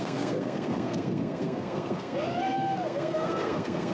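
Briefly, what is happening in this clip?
Water churning and splashing as a tightly packed mass of catfish thrash at the surface for food, with wind on the microphone.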